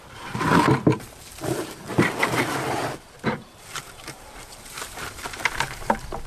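A 5-gallon plastic bucket of potato plants handled on a wooden wagon bed, with a few sharp knocks about a second in as it is set down, then rustling of potato stems and soil as the plants are pulled out of the bucket.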